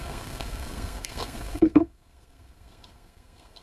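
A steady low rumble with a single light click about a second in and a short grunt-like voice sound near the middle. The rumble then stops abruptly, leaving much quieter background with only faint small clicks.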